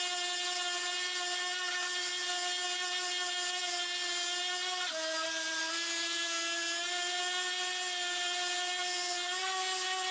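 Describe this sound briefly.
Air-powered orbital sander running at speed, a steady high whine over a hiss, its disc sanding down a plastic weld on a polyethylene washer reservoir. The pitch shifts slightly a few times as the tool is loaded against the plastic.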